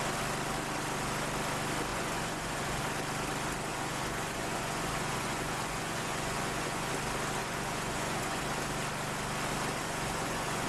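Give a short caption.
Engine running steadily at an unchanging speed, fed by a water-based fuel mixture that its makers claim is 99% water.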